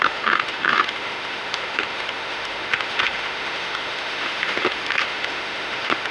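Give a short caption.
A beaver at a large aspen, heard through a trail camera's microphone: a steady hiss with scattered sharp ticks.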